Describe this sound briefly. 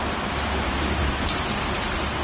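Heavy rain falling steadily on pavement and a street: an even hiss with scattered sharp ticks of single drops.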